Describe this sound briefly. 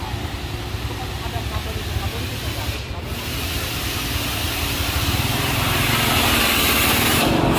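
Heavy truck diesel engine running steadily.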